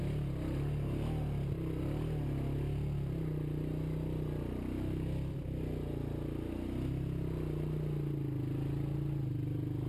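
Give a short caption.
Honda TRX 350 Fourtrax ATV's single-cylinder four-stroke engine running under way.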